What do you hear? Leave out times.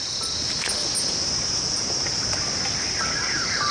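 A steady, high-pitched chorus of insects that swells and eases slowly.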